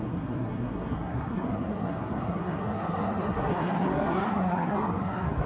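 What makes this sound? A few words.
traffic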